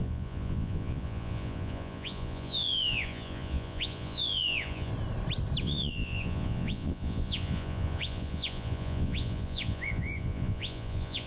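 A handler's shepherd's whistle giving repeated commands to a border collie working cattle: about seven similar high whistle blasts, one every second and a half or so, each rising sharply, holding, then falling away.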